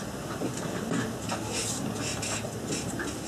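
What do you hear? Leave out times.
Felt-tip marker scratching and squeaking across paper in short strokes as letters are written.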